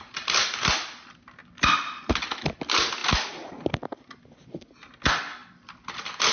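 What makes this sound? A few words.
nerf blaster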